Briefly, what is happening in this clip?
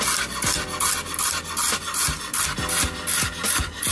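Chef's knife chopping callaloo stems on a wooden cutting board.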